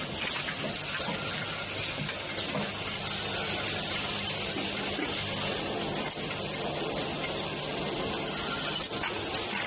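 Iron butt hinge assembly machine running: a steady hiss with scattered sharp metallic clicks, more of them near the start and end, and a low steady hum through the middle.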